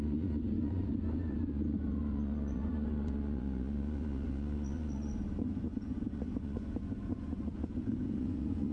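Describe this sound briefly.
ATV engine running steadily while riding off-road.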